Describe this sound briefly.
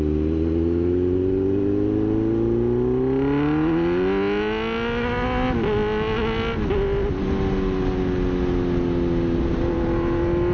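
Kawasaki Z900's inline-four engine running under way.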